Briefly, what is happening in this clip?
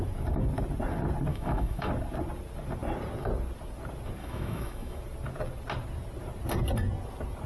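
Scattered clicks and knocks of screws, tools and sheet-metal parts as a condenser fan motor is fastened into a Sub-Zero refrigerator's machine compartment.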